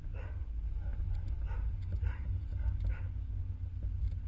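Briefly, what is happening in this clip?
BMW Z3 roadster driving on town streets, heard from a camera mounted outside on its nose: a steady low rumble of road and wind noise that grows louder as the car gathers speed, with scattered rattles and clicks.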